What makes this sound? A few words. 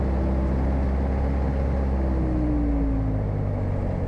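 aircraft engine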